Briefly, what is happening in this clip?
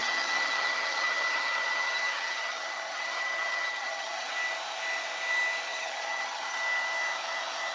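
Hair dryer running steadily: a rush of air with a constant high whine.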